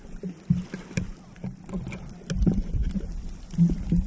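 Handling noise of a handheld camera being lowered and set down on a pebble beach: irregular clicks and knocks of the camera and hands against the stones, with low thuds, growing busier toward the end.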